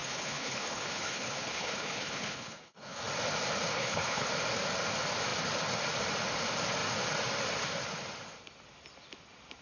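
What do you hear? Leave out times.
Shallow stream rushing over stones.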